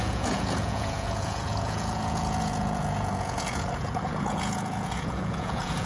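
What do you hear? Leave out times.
Small outboard motor on a dinghy running steadily at low throttle, a low even drone.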